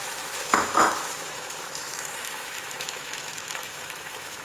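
Beaten egg mixture for an omelette sizzling in desi ghee on a hot flat iron griddle (tawa), a steady hiss that slowly dies down as the egg sets. Two short knocks come about a second in.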